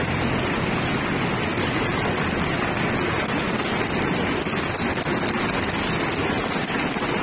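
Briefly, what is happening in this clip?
Hot oil sizzling steadily in a frying pan on a wood fire as food fries.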